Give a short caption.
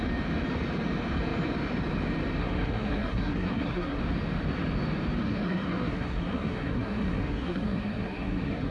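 Kansas City Southern freight train rolling past, a steady low rumble that doesn't let up.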